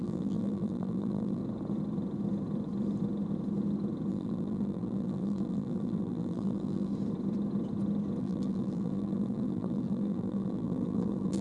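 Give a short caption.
A boat's engine running steadily, heard on board as a constant hum, with a few faint ticks over it.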